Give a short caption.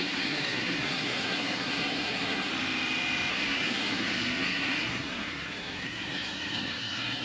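KTM 890 Adventure R's parallel-twin engine running under way, its pitch rising and falling with the throttle, over steady wind noise on the microphone.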